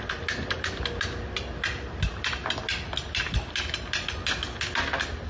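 Ratcheting PVC pipe cutter clicking as it is squeezed through 1-inch PVC pipe to cut in a tee: a quick, uneven run of sharp clicks, a few a second, with a couple of duller knocks.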